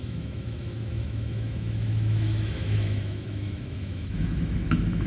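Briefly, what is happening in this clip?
Handling noise on a machined-metal airgun: scattered sharp clicks and knocks as a small adjuster wheel and a numbered dial on the action are turned and parts are worked, over a steady low hum.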